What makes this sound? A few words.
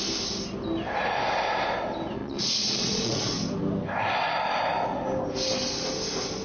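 breathing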